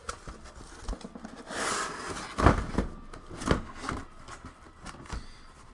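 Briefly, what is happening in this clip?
Handling noise from a corrugated cardboard case being opened and its shrink-wrapped card boxes being pulled out and set down.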